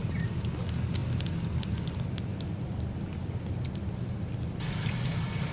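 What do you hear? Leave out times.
Water from a garden hose running and splashing as small mackerel are rinsed and cleaned by hand.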